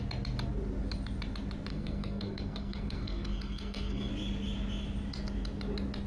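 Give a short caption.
Alexandrine parakeet making quiet clicking sounds, in runs of quick ticks, with a couple of faint high squeaks, over a steady low hum.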